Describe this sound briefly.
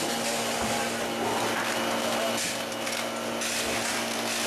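MDC horizontal form-fill-seal packaging machine running.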